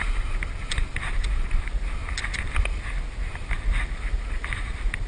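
Wind rumbling on the microphone, with irregular clicks and scrapes of shoes and hands on bare rock during a scramble up a rocky gully.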